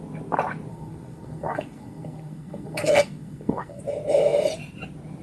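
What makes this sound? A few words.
drinking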